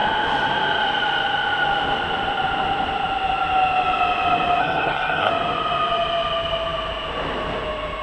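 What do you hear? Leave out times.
Øresundståg electric multiple unit running past along the platform and slowing, its traction motors whining in several tones that fall steadily in pitch over running noise.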